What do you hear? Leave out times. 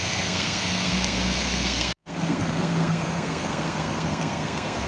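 Heavy rain falling steadily on open water and shoreline rocks, with small waves washing against the rocks.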